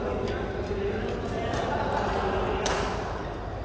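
Badminton rackets striking a shuttlecock in a rally: sharp hits roughly a second apart, two in quick succession in the middle and the loudest just before the end. Voices talk faintly underneath.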